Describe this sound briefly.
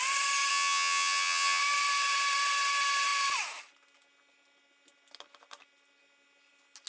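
Imarflex Multi-Blender's motor running with its small glass jar, blending shrimp, fish pellets and water.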